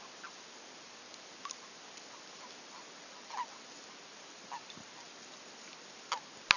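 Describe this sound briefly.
Common toads (Bufo bufo) calling at a breeding site: many short, soft croaks at irregular intervals over a steady hiss.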